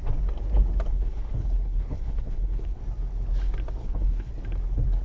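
Four-wheel-drive vehicle driving over rough ground: a steady low rumble with scattered knocks and rattles.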